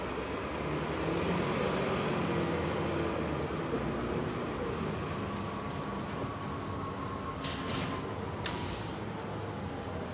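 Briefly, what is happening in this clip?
Steady engine and road noise heard from inside a city transit bus.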